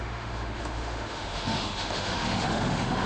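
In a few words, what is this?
reversing alarm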